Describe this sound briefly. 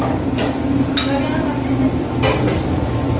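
Busy commercial kitchen: scattered clinks and clatter of metal utensils, pans and dishes over a steady low machine hum.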